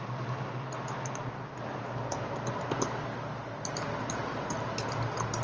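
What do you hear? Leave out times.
Computer keyboard keystrokes and mouse clicks, scattered and uneven.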